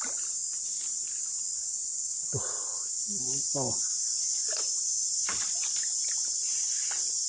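Steady, high-pitched insect chorus chirring without a break, with a few faint knocks and a brief low voice-like sound about three seconds in.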